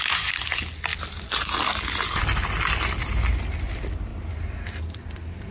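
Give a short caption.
Hammer tapping steel studs into a motorcycle clutch sprocket hub on a steel vise.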